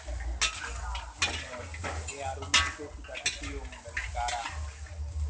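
Metal wok ladle scraping and clanking against a blackened wok about once a second, stir-frying crab and yellow noodles (mie Aceh kepiting) over high heat, under a steady sizzle of frying.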